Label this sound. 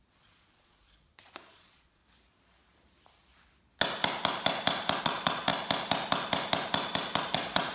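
hammer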